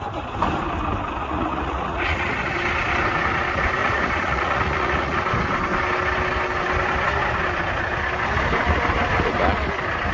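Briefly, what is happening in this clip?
The Cummins diesel engine of a 2006 International 9400i truck idling steadily just after start-up.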